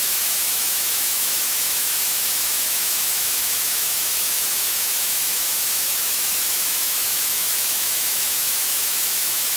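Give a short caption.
Steady static hiss with nothing else to be heard: the sound track of the VHS transfer has dropped out to noise.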